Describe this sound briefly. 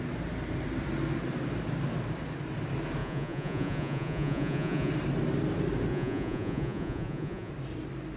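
Road traffic noise.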